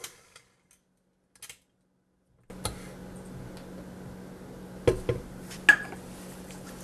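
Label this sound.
stand mixer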